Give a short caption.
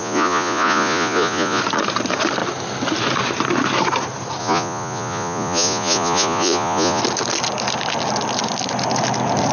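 Gloved hands working around an open oil filter housing in an engine bay.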